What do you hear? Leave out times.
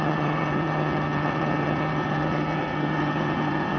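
Airbus A321 jet engines heard from inside the cabin during the climb after takeoff: a loud, steady drone made of several even tones over a rushing noise.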